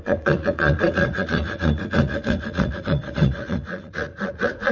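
Hand saw cutting shallow grooves into a wooden chair part in quick, short back-and-forth strokes, about five a second, easing off near the end.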